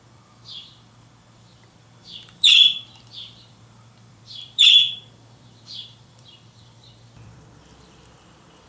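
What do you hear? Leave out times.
Birds chirping in short, scattered calls.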